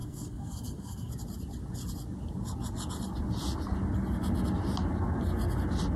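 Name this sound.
pencil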